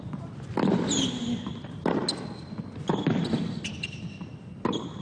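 Tennis ball struck back and forth in a baseline rally on a hard court: sharp racket hits about every second and a half, with high sneaker squeaks on the court surface between them.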